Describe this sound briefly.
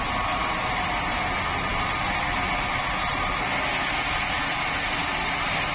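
Sawmill vertical band saw running and sawing meranti timber, a steady mechanical noise with no letup.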